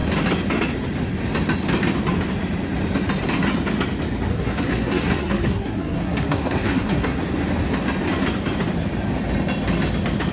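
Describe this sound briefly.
Freight cars of a passing train rolling by: a steady rumble of steel wheels on the rails, with repeated clicking and clacking over the rail joints.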